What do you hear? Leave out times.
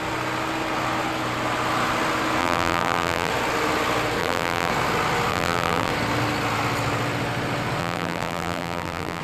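Zetor Proxima 90 forestry tractor's diesel engine running steadily as it drags logs.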